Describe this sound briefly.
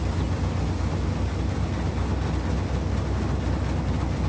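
Five-fan Dasmesh paddy thresher running under load, driven by a tractor, with rice straw being fed into its threshing drum by hand: a steady low hum with a fast pulse and a rushing noise from the drum and fans.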